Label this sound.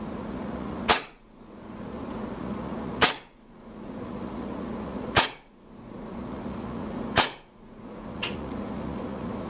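airsoft pistol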